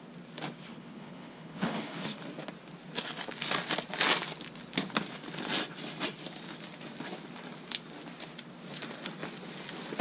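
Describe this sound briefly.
Cardboard box being cut and torn open by hand, packing tape ripping, with plastic packing crinkling and rustling.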